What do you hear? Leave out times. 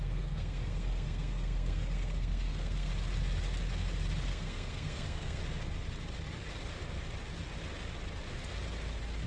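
Heavy rain on a moving car, heard inside the cabin: a steady hiss of rain and wet tyres over the low rumble of the car on a waterlogged road.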